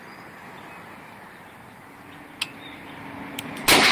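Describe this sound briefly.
Shoulder-fired potato cannon launching a golf ball.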